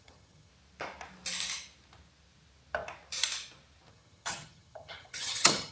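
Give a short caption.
Ratchet torque wrench on an oil-filter wrench cap, worked in short strokes to tighten a new oil filter on a Suzuki SV650 to 20 Nm.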